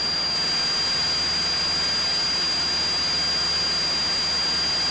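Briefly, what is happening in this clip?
Steady cabin drone of a Cessna 172's piston engine and propeller in level cruise, a loud even rushing noise with a thin high whine held over it throughout.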